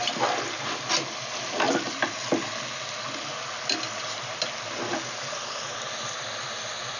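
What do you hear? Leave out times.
Potato wedges frying in hot oil with onions and spices in a pressure cooker, sizzling steadily. A slotted metal spoon stirring them gives frequent clinks and scrapes against the pot.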